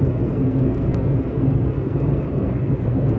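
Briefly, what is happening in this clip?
Engine and road noise heard from inside a moving vehicle at a steady cruising speed.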